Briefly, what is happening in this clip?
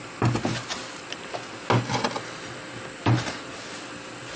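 Metal clicks and knocks from a chuck key turning the scroll of a small three-jaw lathe chuck.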